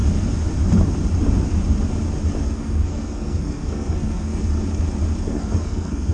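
Dacia Duster driving off-road: a steady low rumble of engine and tyres on rough ground, with a few small knocks and rattles.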